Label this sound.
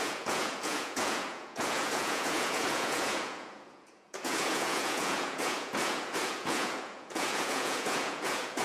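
firecracker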